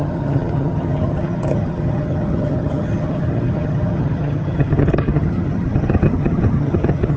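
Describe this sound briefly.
Town-centre road traffic.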